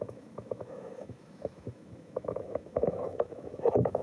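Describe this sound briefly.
Wet rustling, soft squelches and irregular clicks of someone moving through rain-soaked grass and garden plants.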